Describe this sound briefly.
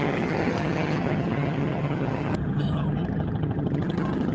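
Military helicopter flying overhead: a steady rotor and engine drone whose pitch shifts as it passes.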